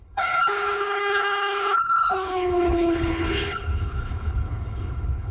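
SBB double-deck electric passenger train sounding two long horn blasts, the second dropping in pitch as it passes, then the low rumble of the train running by.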